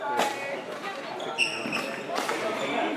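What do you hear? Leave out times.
Badminton play on a wooden sports-hall court: sharp racket hits on the shuttlecock and thuds of footwork, with brief shoe squeaks on the floor.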